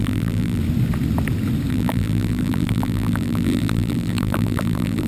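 An engine idles low and steady, with scattered sharp ticks of raindrops striking the camera housing.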